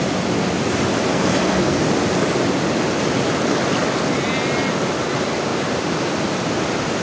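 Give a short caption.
Sea surf breaking and washing up a flat beach: a steady, even rush of waves. Faint distant shouts come through a few times.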